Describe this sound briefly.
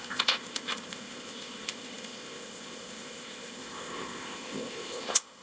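Hands handling blue painter's tape on a wooden lure, making small clicks and rustles, over a steady low hum.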